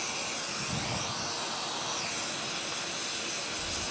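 Gas torch flame hissing steadily as it is played over a bearing housing and shaft, preheating them to a couple hundred degrees before molten babbitt is poured.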